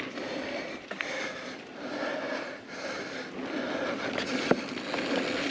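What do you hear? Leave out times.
Mountain bike riding dirt singletrack: knobby tyres rolling over dirt and leaves, with the chain and bike rattling, the rear hub ratcheting, and a few sharp knocks.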